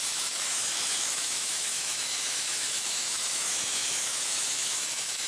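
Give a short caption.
Dry-ice blasting gun firing a continuous jet of compressed air and dry-ice pellets against wooden siding: a loud, steady hiss as it strips an old wood-glaze coat off the boards.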